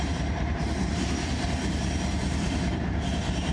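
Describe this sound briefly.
Train rolling by with a steady low rumble of diesel locomotives and wheels on rail.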